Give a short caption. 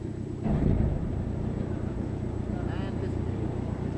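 The UC3 Nautilus submarine's engine running steadily at slow speed during the approach, a low even drone.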